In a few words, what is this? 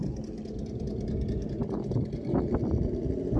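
engine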